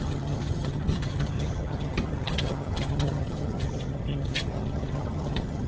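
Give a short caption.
Boat engine idling with a steady low hum, under scattered clicks and knocks of gear being handled on deck.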